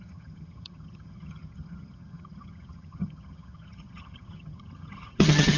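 Low wind rumble and water sloshing beside a kayak as an arm reaches into the sea, with faint scattered splashes. About five seconds in, a loud pitched sound starts suddenly.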